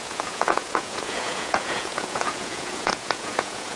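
A handful of irregular sharp metallic clicks and taps as a circlip is worked by hand onto a motorcycle front-fork damping rod.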